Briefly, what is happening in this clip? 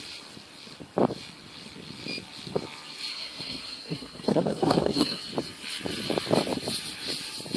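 Distant aircraft engine droning overhead as a faint, steady, high whine.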